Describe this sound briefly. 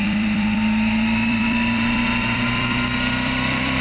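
Racing sport bike's engine heard from a camera mounted on the bike, with wind rush.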